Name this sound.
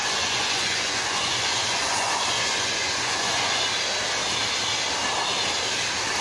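passenger train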